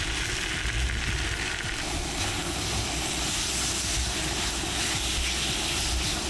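Chunks of meat sizzling hard in hot rendered fat in a cast-iron kazan: a steady, loud hiss over a low rumble.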